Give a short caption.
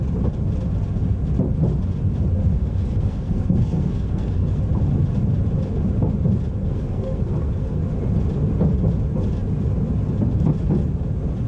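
Interior running noise of a 485-series electric multiple unit: a steady low rumble from the wheels and running gear, with occasional faint clicks.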